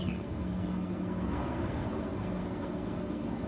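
Steady low mechanical hum from distant machinery or an engine, with a droning tone that drops out now and then. Two brief high chirps come through, one just after the start and one near the end.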